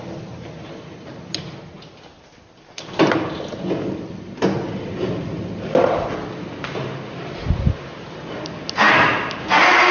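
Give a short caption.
Scattered metal knocks and rubbing clunks.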